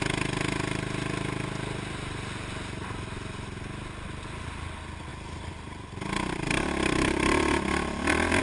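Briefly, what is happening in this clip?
Honda TRX450R quad's single-cylinder four-stroke engine revving up and down as the throttle is opened and closed around the track.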